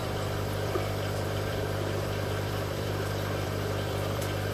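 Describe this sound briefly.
Steady low electric hum and buzz of an aquarium air pump running the sponge filters through airline tubing.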